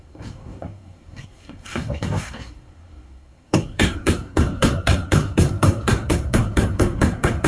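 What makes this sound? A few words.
hammer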